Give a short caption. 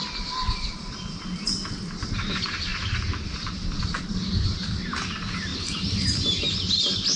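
Several wild birds singing and calling at once, mostly short high chirps and whistles.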